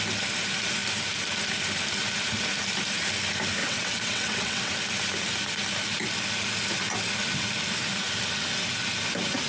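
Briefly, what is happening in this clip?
Chicken livers and onions sizzling steadily in a frying pan, with a few sharp clicks of a metal spoon against a ceramic bowl as tomato paste is stirred into water.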